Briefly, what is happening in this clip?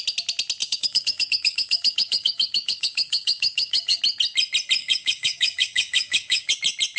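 Lovebird giving a long 'ngekek' chatter.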